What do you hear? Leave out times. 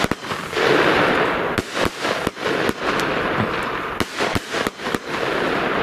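A 25-shot strobe (Blinker) firework battery, the Zena Baldur, firing.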